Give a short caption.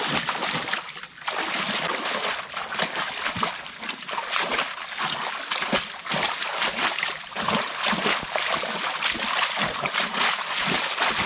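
Water splashing and sloshing irregularly as sticks and mud are pulled from a beaver dam, with water trickling through.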